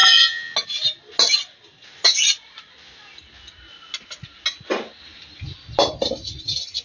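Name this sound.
kitchen utensils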